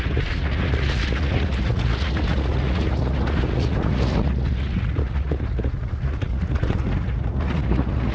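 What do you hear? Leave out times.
Heavy wind buffeting on a rider-mounted camera microphone during a fast downhill mountain-bike run. It is a steady, loud rumble broken by frequent jolts and rattles from the bike going over rough ground.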